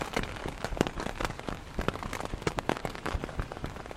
Dartington, Devon, UK - soundcamp2015dartingtontent rain and chopping wood